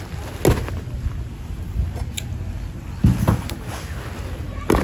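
Steel tube legs of a Wanderer camp stretcher bed clicking and knocking as they are unclipped from the bed's frame: three sharp clicks, spread a couple of seconds apart.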